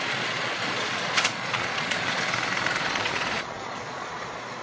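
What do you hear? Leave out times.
Model railway locomotives running round the layout, a steady whirr and rattle of small electric motors and wheels on the rails.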